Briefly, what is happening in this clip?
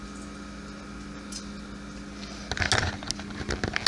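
A faint steady electrical hum.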